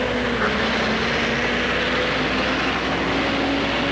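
A vehicle engine running steadily under a constant hiss, with a couple of tones sinking slowly in pitch.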